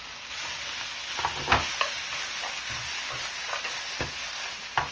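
Diced vegetables sizzling as they stir-fry in a frying pan. A wooden spatula stirs and tosses them, knocking sharply against the pan several times.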